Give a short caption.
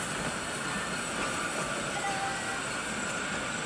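Steam locomotive NM 25 approaching and passing at close range, its running noise growing steadily louder.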